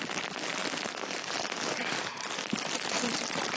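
Plastic packaging bag crinkling and rustling as it is handled, a dense run of irregular crackles.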